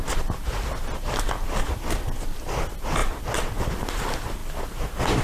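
A deck of playing cards being shuffled by hand: a run of light, irregular clicks and flicks as the cards slide and snap against each other.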